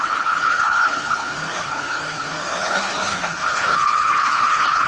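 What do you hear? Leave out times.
Lada 2101 rally car's four-cylinder engine heard from inside the cabin, revving up and down as it is driven hard.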